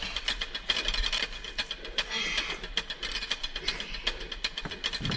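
Close, rapid clicking and scraping of a climber scrambling up granite boulders: shoes and hands on rough rock and gear rattling, many small ticks a second with no steady tone.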